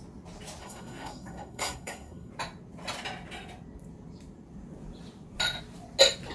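Fingers peeling the charred skin off soft roasted tomatoes: a run of short, wet, sticky peeling and squishing sounds, with two sharper, louder ones near the end.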